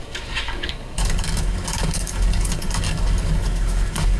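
Hands working small parts, a run of light clicks and rattles, with two sharper clicks about two and four seconds in: cable connectors being plugged into the laser engraver's frame during assembly. A low rumble of handling sits beneath from about a second in.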